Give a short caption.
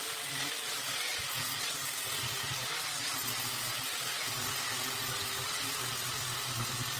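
Handheld propane torch burning in a steady hiss as it scorches carved wood to make the sign look old and weathered.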